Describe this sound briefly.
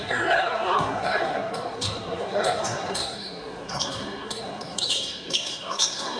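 A basketball dribbling on a hardwood gym floor, with voices of players and spectators calling out, all echoing in a large gymnasium.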